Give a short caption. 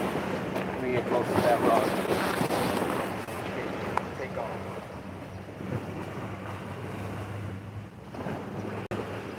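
Wind buffeting the microphone at a riverbank, with a low steady drone underneath.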